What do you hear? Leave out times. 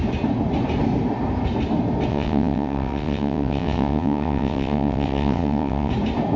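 Electric locomotive horn sounding two long blasts.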